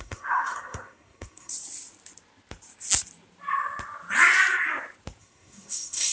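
Kittens meowing and yowling during a play-fight, about four short calls with the loudest about four seconds in, mixed with sharp scuffling knocks and short bursts of hiss-like noise.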